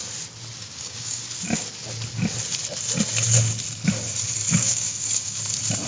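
A sow and her five-day-old piglets grunting: short grunts, about two a second.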